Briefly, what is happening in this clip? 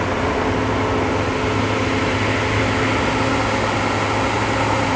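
Hydraulic excavator's diesel engine running steadily at a constant drone.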